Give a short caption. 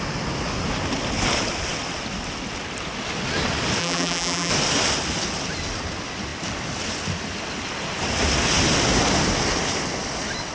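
Waves washing in against a rocky shore.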